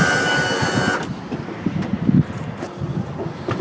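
The outboard's power trim/tilt electric pump motor runs with a steady whine and cuts off about a second in. After that there are a few faint knocks and scuffs.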